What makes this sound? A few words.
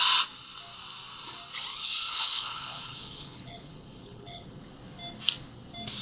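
dental drill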